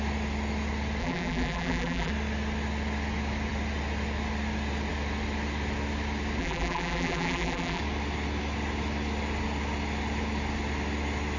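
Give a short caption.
Cessna light aircraft's piston engine and propeller heard from inside the cabin in cruise flight: a loud, steady drone with a constant low hum.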